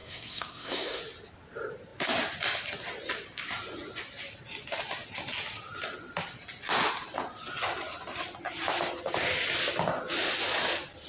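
Plastic packaging rustling and crinkling in irregular bursts as a parcel is handled and a box is slid out of it, with a couple of sharper crackles.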